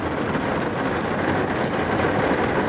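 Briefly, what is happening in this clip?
Rain shower arriving: first the faint steady hiss of heavy rain falling in the distance with a few scattered drop ticks.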